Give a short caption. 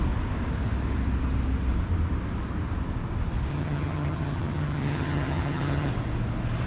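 Diesel engine of a Mack tractor-trailer passing close.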